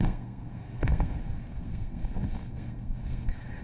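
Clear plastic lid of a Rubbermaid storage tote being handled and lifted off. There are two sharp plastic knocks, one right at the start and one about a second in, followed by softer handling sounds.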